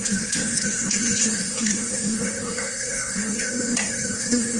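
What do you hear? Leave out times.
Scattered short metallic clicks and taps from hands and tools working a new alternator onto its mounting bracket, over a steady background noise with a low hum.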